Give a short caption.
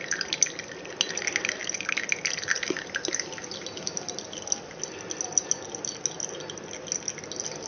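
Brewed coffee dripping and trickling from a flannel drip filter into a ceramic mug: an irregular patter of small drips and splashes.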